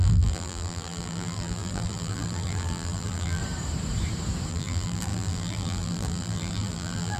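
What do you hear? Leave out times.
Evening outdoor ambience.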